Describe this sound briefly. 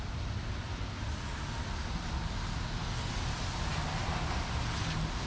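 Road traffic on a wet city street: a steady low rumble.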